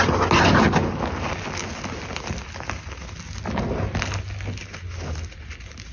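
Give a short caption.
Bare hands squeezing and kneading crumbled, dyed gym chalk in a plastic tub: soft crunching in uneven bursts.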